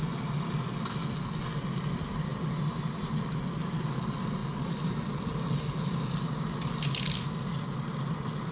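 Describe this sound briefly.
Gas brazing torch flame burning steadily with an even rushing noise as it heats a copper line at a refrigerator compressor, bringing the joint up to temperature for brazing.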